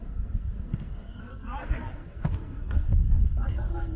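Volleyball being hit by players' hands during a rally: sharp slaps about a second and a half apart, with players shouting in between.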